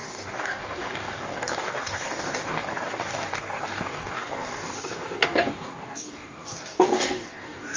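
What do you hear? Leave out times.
Curry bubbling and simmering in an iron karahi over a wood fire.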